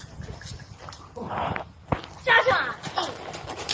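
Hoofbeats of a pony walking on gravel, a few scattered knocks, with faint voices in between.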